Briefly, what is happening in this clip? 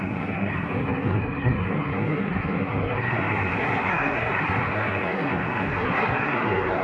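A passenger train in motion, heard from an open coach window: a loud, steady rushing rumble of the coach running along the track.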